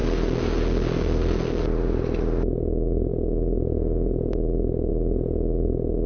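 Sound-design soundtrack: a dense, pulsing low rumble, with a hiss of TV-style static over it that cuts off abruptly a little under two and a half seconds in. A single sharp click comes just under four and a half seconds in.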